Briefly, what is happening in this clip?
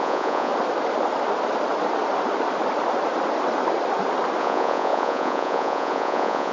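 Shallow mountain river flowing fast over rocks and riffles: a steady, even rush of water without distinct splashes.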